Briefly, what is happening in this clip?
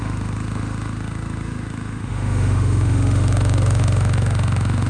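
ATV engine running steadily as the quad is ridden along a dirt trail, towing a loaded sled. The engine note shifts abruptly a few times.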